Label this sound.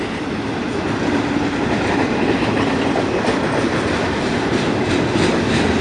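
freight train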